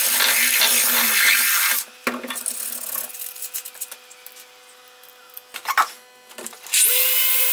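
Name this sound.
sandpaper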